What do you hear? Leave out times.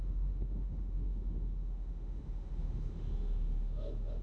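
Car in motion heard from inside the cabin: a steady low engine and road rumble, with snatches of indistinct voices now and then.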